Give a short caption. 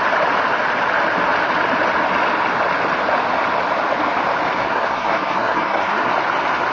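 Small mountain stream cascading over boulders and fallen logs.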